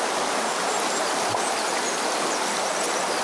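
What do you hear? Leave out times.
Shallow mountain stream rushing over rocks.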